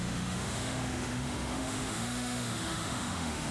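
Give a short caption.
Off-road vehicle's engine running loud under load.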